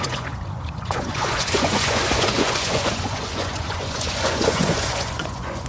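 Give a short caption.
Lake water sloshing and splashing as a large dog wades through the shallows, with a steady low rumble underneath.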